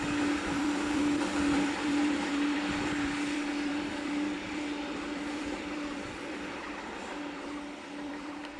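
Indian Railways EMU suburban train running along the track, with a steady hum over wheel-and-rail noise, fading gradually in the second half as the train moves away.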